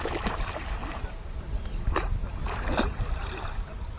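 Small waves lapping and slapping against the rocky edge, a few splashes near the start, about two seconds in and about three seconds in, over a steady low rumble of wind on the microphone.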